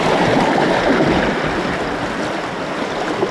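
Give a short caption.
Churning whitewater rushing and splashing around a kayak running a rapid, with wind buffeting the microphone in low gusts.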